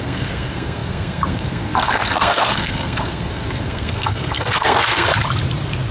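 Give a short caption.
Lake water splashing and dripping in a few short, soft bursts as a swimmer climbs out of the water onto a rock shore.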